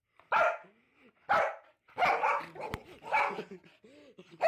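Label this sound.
dog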